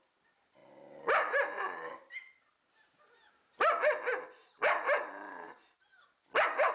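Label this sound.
dog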